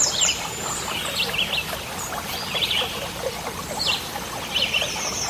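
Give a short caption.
Several songbirds chirping and singing.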